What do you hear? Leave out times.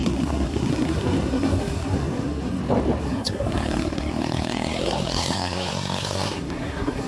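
A motorcycle running steadily on the road, its engine drone mixed with wind and road noise, with other motorcycles and tricycles in traffic nearby.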